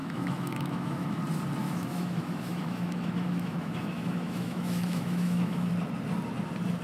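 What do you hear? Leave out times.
A steady low hum with light rustling and a few soft clicks.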